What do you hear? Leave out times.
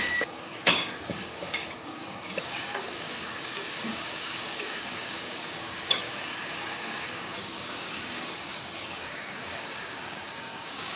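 Vegetables sizzling as they are stir-fried in a frying pan, with cooking chopsticks clicking against the pan.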